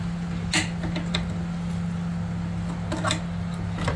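A few light metallic clicks as side cutters grip and bend the end of a disc brake pad retaining pin at the caliper. The loudest click comes about a second in and the others are fainter, over a steady low hum.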